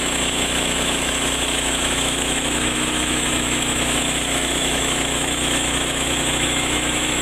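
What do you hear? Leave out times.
Woodland Mills HM126 portable bandsaw sawmill: its engine runs steadily.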